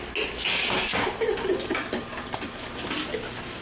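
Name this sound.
battery handling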